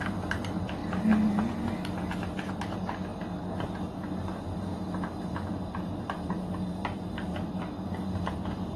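Spatula scraping and tapping against a glass bowl in light, irregular clicks, over a steady low hum. A short louder low tone comes about a second in.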